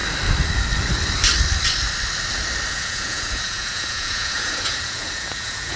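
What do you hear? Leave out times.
Garden hose spray nozzle spraying water in a steady hiss.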